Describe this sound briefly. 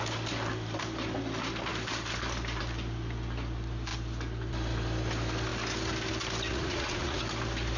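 Kubota KX040-4 mini excavator's diesel engine running steadily while its claw crushes and snaps the wooden framing of a demolished house: repeated cracking and splintering of timber.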